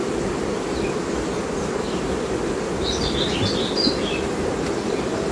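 Honeybees from an open hive buzzing in a steady, even hum. Short high chirps come in twice, at the start and about three seconds in.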